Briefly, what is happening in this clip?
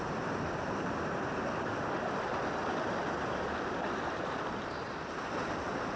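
Sea waves washing against a rocky shore, with wind on the microphone.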